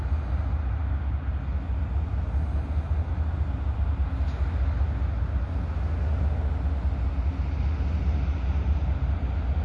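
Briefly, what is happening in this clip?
Diesel locomotives of a Union Pacific freight train approaching: a steady low rumble that grows louder throughout.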